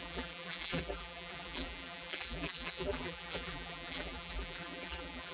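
Sharp clicks and taps of hands handling a small plastic LiPo voltage checker, pressing it onto double-sided tape on a quadcopter's battery strap. The loudest clicks come in a quick cluster of three about two seconds in.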